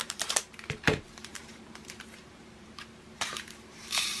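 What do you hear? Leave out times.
Small plastic handling sounds.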